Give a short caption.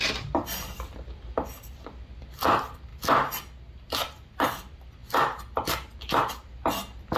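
Kitchen knife slicing red and green chili peppers on a wooden cutting board.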